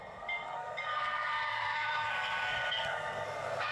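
Sound-equipped model diesel locomotives with an air-horn sound: a short toot, then a long steady multi-tone blast. Near the end a louder running sound swells as the locomotives come out of the tunnel.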